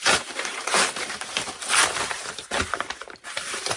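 Crinkling and rustling of a padded jiffy bag and its plastic wrapping being opened by hand, in a few short bursts about a second apart.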